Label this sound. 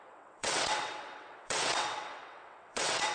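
rifle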